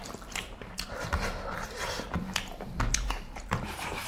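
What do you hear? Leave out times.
Close-up eating sounds of people eating beef curry and rice by hand: chewing, wet mouth noises and fingers squishing and mixing food on the plates, with many small clicks.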